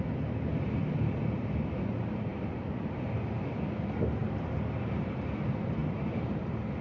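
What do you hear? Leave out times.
Steady drone of an HGV lorry's engine and tyres heard inside the cab while cruising at motorway speed.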